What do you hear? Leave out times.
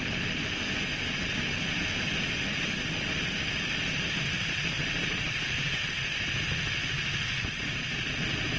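Helicopter in flight, heard from on board: steady engine and rotor noise with a few constant high tones running through it, unchanging in level.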